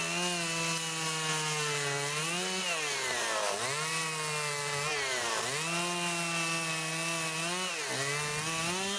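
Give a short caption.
Two-stroke chainsaw carving into a log. The engine revs up, holds high while cutting and drops back again and again as the throttle is squeezed and released.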